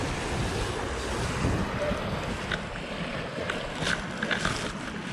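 Wind buffeting the microphone over small sea waves washing against shoreline rocks, a steady rushing noise with a few faint light ticks in the second half.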